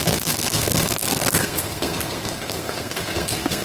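Raindrops hitting wet ground in a dense scatter of small ticks, thinning after about a second and a half to a faint, even hiss of steady rain.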